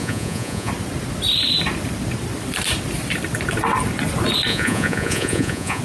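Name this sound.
jelly cup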